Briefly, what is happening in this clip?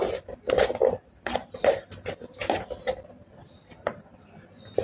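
A person slurping and chewing spicy instant ramen noodles.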